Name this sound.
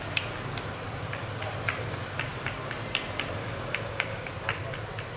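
massage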